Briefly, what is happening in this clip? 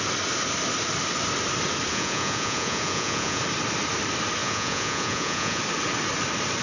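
Muddy floodwater of a swollen river rushing and churning in white turbulence: a loud, steady roar of water.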